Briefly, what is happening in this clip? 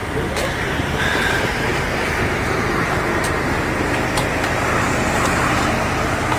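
Steady low hum of idling semi-truck engines and highway traffic.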